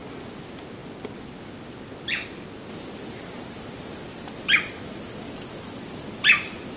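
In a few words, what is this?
bird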